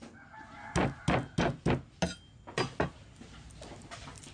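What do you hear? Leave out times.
Cleaver chopping garlic on a thick wooden chopping block: scattered groups of sharp knocks.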